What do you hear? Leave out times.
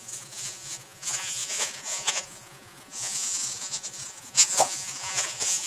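Pages of a large paperback coloring book being turned and hands sliding over the paper: several separate bursts of paper rustling and flapping, with a few sharp ticks.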